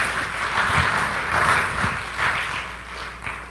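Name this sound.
applause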